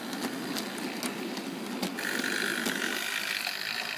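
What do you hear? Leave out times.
OO gauge model train running on the track: a steady electric-motor and wheel rumble with scattered sharp clicks.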